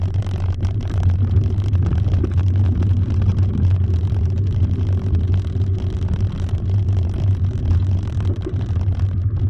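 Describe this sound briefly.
Mountain bike rolling along a grass-and-gravel track, picked up by a camera mounted beside the front fork: a steady, loud low rumble from the tyres and wind on the microphone, with a hiss over it.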